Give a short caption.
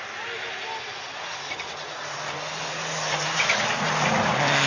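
Mitsubishi Lancer Evolution rally car approaching and passing at speed on a snowy gravel stage. Its turbocharged four-cylinder engine is driven hard.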